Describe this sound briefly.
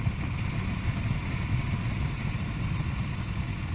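1929 Harley-Davidson JDH two-cam V-twin engine running steadily under way.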